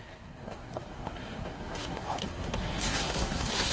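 Footsteps on gravel with scattered light crunches, then a louder rushing hiss over the last second.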